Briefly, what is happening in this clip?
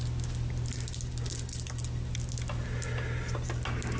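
Craft knife scoring the stiff outer jacket of a multi-conductor cable.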